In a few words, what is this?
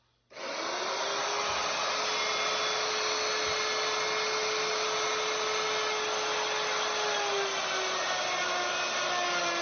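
router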